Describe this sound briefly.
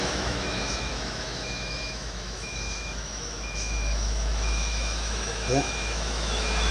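Road traffic passing several times, each vehicle swelling and fading.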